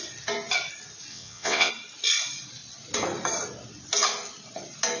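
Metal spatula scraping and knocking irregularly against a stainless steel pan while stirring onions and garlic frying in oil, with a light sizzle underneath.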